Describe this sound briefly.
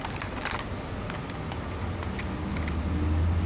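A few sharp plastic clicks and taps from handling small parts and a pry tool inside an opened laptop.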